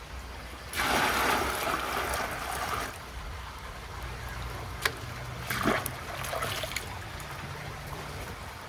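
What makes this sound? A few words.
pouring milk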